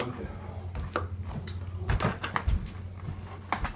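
Pokémon trading cards being flipped through by hand: faint, scattered soft clicks and rustles of card against card, over a low steady hum.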